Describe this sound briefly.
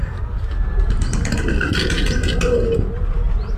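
A woman's voice muffled by a cloth gag over her mouth, coming out as low, wordless mumbling and humming in irregular bursts. Short noisy rustles of the cloth come in several times.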